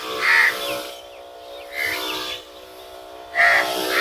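Crows cawing: about six short, harsh caws, mostly in pairs. The crows are harassing a person near their nests in the trees.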